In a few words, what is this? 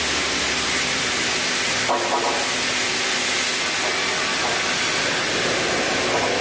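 band saw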